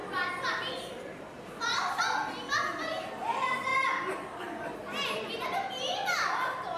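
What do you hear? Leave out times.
Children's voices speaking and calling out their lines, high-pitched and lively, picked up in a large hall.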